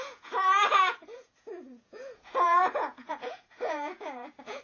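A young girl laughing hard in high-pitched fits: several peals of laughter, each a run of quick repeated bursts, with short pauses for breath between them.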